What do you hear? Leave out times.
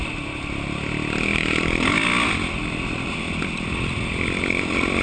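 Dirt bike engine running under the rider, heard from a camera mounted on the bike, with a few sharp knocks and clatter in the first part.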